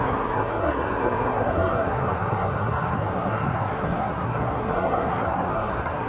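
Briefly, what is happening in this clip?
Airbus A380's four Rolls-Royce Trent 900 turbofan engines on final approach, a steady rushing jet noise.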